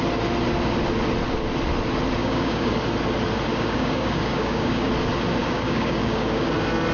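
Compaction machine running steadily while compacting crushed-stone backfill, a constant heavy mechanical rumble with no pauses.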